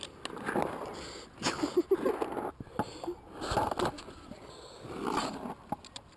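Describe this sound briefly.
Handling noises at an inline skate being tightened on a child's foot: scattered clicks, knocks and scuffs of the buckle and straps.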